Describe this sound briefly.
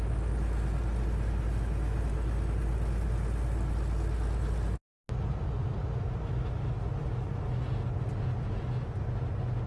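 Steady engine and road noise heard inside a truck cab cruising at highway speed, with a strong low hum.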